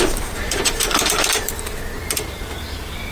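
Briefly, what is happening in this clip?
Irregular clusters of light clicks and taps from a small screwdriver and fingers working the screws and moving parts of a garden-railway track switch, the screws set too tight and the switch stiff.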